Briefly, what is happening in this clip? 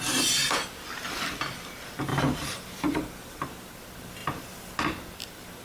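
A metal framing square with stair gauges being slid over a wooden board and a pencil scraping along its edge, with a few sharp taps of the square being set down on the wood.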